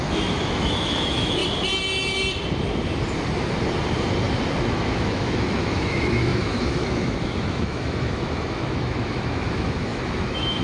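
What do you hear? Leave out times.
Steady road noise from riding a two-wheeler through heavy city traffic.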